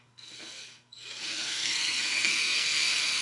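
Cordless drill starting about a second in and running with a steady whine as its long, roughly 4 mm bit bores down through the foam layout base; near the end the motor speed rises and then falls.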